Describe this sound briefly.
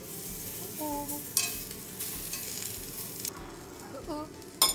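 Slices of beef sizzling on a tabletop yakiniku grill, a steady frying hiss. Two sharp clicks cut through it.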